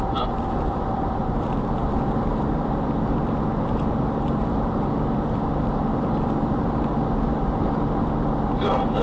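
Car driving at motorway speed, heard from inside the cabin: a steady drone of engine, tyres and road noise.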